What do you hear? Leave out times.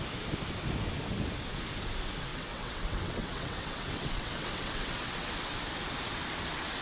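Rushing water of a rocky mountain creek: a loud, steady hiss, with wind rumbling on the microphone that drops away now and then.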